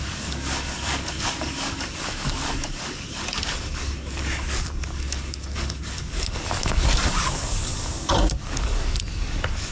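Spinning reel being cranked, its rotor whirring with rapid clicks, over a low steady rumble. One sharp knock comes about eight seconds in.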